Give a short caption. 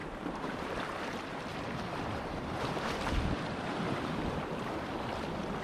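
Rushing whitewater of a river rapid around a moving canoe, a steady noise with wind buffeting the microphone.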